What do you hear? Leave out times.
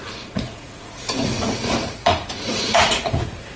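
A plastic squeeze bottle being handled at its cap: scattered light clicks and taps.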